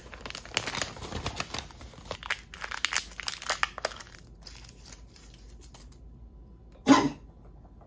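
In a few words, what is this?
plastic packaging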